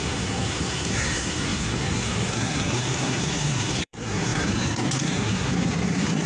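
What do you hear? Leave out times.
Busy street-stall ambience: people talking in the background and traffic passing. Steel spoons click and scrape against steel trays and plates while chickpeas are served.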